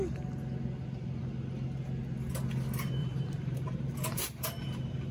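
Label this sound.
engine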